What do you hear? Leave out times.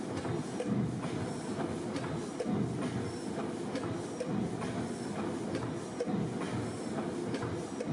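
600 HP Snow pipeline compressor gas engine, with its two double-ended, double-acting cylinders, running steadily. Its clicks and knocks repeat at an even beat over a constant hiss.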